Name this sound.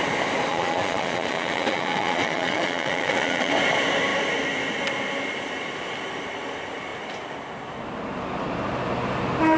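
train horn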